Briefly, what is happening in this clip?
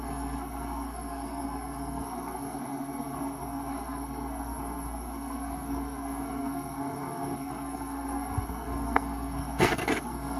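Steady mechanical hum with a high, thin whine above it and a low rumble beneath.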